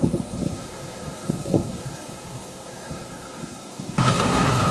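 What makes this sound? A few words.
truck engine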